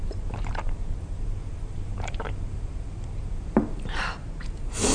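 Mouth and swallowing sounds as milk is drunk, a few soft clicks, then two breathy exhales through an open mouth near the end, the second one sharp and the loudest, cooling the burn of spicy noodles. A faint low hum sits underneath.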